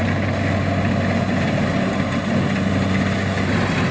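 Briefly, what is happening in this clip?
Kubota DC-70 combine harvester's diesel engine running at a steady working speed while the machine cuts rice, a constant low hum with no let-up.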